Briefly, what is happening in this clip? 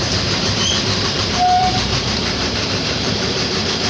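Fuji treadle-driven sewing machine running steadily, its needle and mechanism making a fast, even clatter as it stitches through a thick fabric strip, with a few sharper clicks now and then.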